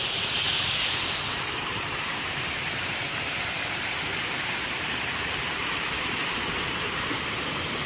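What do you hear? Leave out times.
Small artificial rock waterfalls splashing into a garden pond.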